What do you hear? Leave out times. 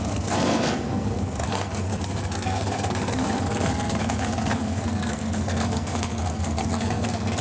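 Naturally aspirated 598-cubic-inch Ford big-block V8 of a Pro Stock drag car idling, with a few short surges of louder noise.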